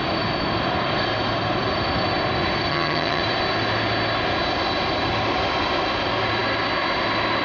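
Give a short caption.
Boeing 747 freighter's four jet engines running at taxi power as it rolls off the runway toward the listener.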